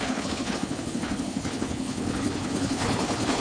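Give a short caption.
Esquire concrete mixer's small engine running steadily.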